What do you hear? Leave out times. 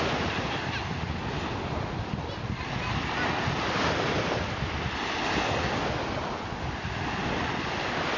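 Small waves breaking and washing up the sand at the shoreline.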